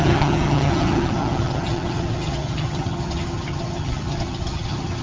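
Heavy rain pelting down, with many scattered drops ticking against the microphone over a low rumble.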